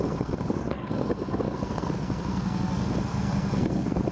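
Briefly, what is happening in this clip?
Motorcycle engine running steadily as the bike rides slowly along, heard from on the bike.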